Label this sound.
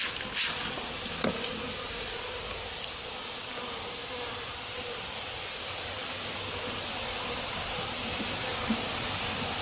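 spray bottle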